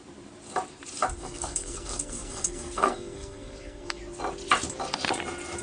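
Stone roller knocking and scraping on a flat grinding stone (shil-nora) as red chillies, onion and garlic are crushed, in irregular short strokes.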